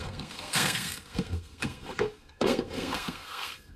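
Chicken feed tossed from a plastic scoop, the grain scattering in two rushes, with a few sharp knocks in between.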